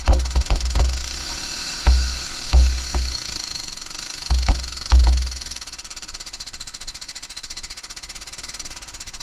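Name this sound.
ATV engine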